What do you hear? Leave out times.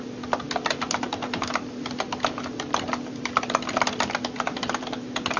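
Typing on a computer keyboard: a few scattered key taps.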